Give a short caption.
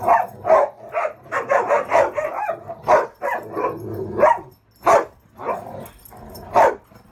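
Dogs barking in play, among them a Rottweiler's high-toned play bark. A dense string of quick barks.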